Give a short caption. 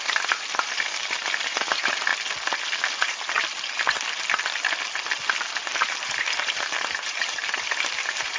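Food frying in hot oil, sizzling with dense crackles and pops.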